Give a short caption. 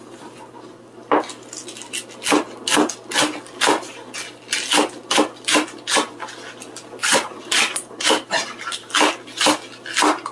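Kitchen knife chopping vegetables on a cutting board.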